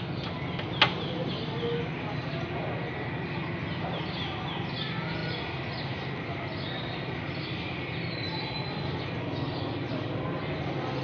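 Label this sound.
ambience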